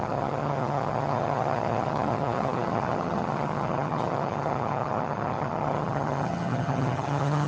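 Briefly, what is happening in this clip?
A 2003 Audi S8's V8 with a straight-piped exhaust (rear muffler removed) accelerating hard past.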